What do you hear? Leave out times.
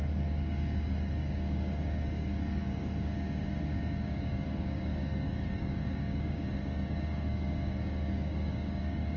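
Steady drone of a Boeing 737-700's CFM56-7B jet engines heard inside the passenger cabin, a deep hum with a layer of steady whining tones above it.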